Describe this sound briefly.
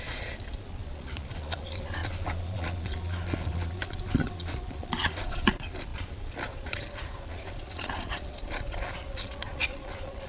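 A person chewing and biting mouthfuls of Indomie goreng fried instant noodles and leafy greens, heard as irregular clicking mouth sounds and bites.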